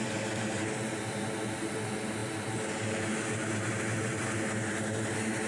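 A small electric fan running steadily: a whirring hum with an airy hiss, a little louder from about halfway through.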